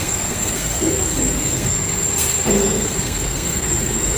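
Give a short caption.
Steady industrial machinery noise with a thin, high whine running through it, broken by four or five sharp metallic knocks.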